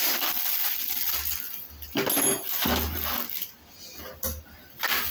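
Plastic wrapping on a brush cutter handle crinkling as the handle is worked onto the metal shaft, then several light, separate metallic clinks.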